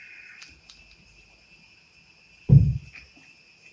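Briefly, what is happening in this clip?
A hand flattening a ball of rice-flour dough on an oiled banana leaf: soft patting and two short spells of rubbing.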